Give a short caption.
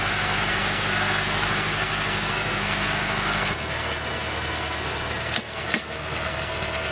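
UTB U651M tractor's diesel engine running.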